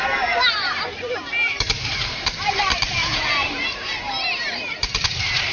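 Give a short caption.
Fireworks display: sharp bangs of bursting shells, about a dozen, several coming in quick clusters of two or three.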